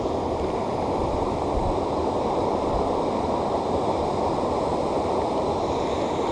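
Steady rushing of water pouring over a mill weir, a constant even noise with no separate events.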